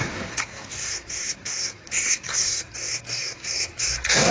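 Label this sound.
spray can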